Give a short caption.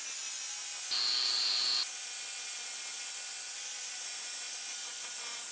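Angle grinder with an abrasive disc running at a steady high whine as it grinds the cut end face of a steel chain-link bar bright.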